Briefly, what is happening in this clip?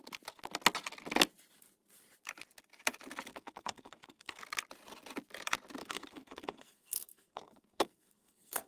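Small metal hand tools clinking and rattling in quick clicks and jangles.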